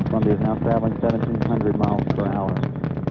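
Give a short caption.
Space Shuttle launch heard from the ground: a deep, continuous rumble from the solid rocket boosters and main engines, with a dense sharp crackling.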